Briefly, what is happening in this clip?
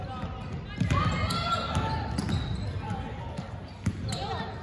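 Basketball bouncing on a hardwood gym floor during play, echoing in the hall, with indistinct voices of players and spectators calling out.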